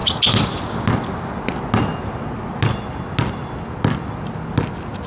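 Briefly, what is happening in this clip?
Basketball bouncing on an outdoor asphalt court.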